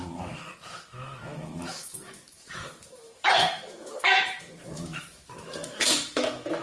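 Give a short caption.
A Samoyed and a pug playing: low growls and grumbles.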